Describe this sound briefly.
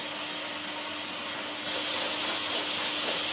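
Front-loading washing machine taking in water for a rinse: after two short clicks, the inlet valve opens with a sudden hiss of rushing water over a steady hum.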